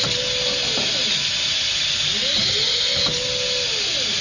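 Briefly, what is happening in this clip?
CIMEC AML bottle filling and capping monoblock running: a steady hiss.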